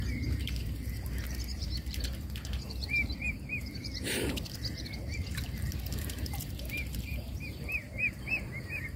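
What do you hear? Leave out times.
Mute swan cygnets peeping.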